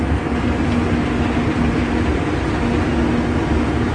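Moving walkway running: a steady low rumble with a faint hum.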